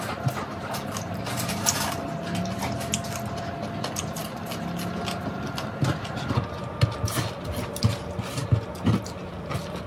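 Chewing and mouth smacks of a person eating fried chicken and rice by hand, with scattered small clicks and taps of fingers on a wooden cutting board, over a faint steady hum.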